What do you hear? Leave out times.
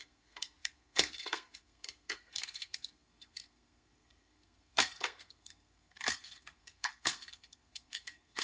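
Utility knife cutting and scraping the plastic head of a fly swatter off its twisted wire handle.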